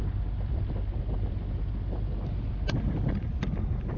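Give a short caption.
Wind buffeting the microphone aboard a sailboat under way, a steady low rumble.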